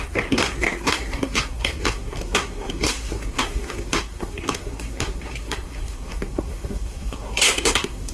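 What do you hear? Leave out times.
Close-miked biting and chewing of a white-chocolate-coated Magnum ice cream bar: the thin chocolate shell cracks and crunches in many sharp clicks, one after another, with chewing in between.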